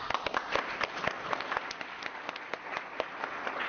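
Audience applauding: many hands clapping steadily for about four seconds, tailing off at the very end.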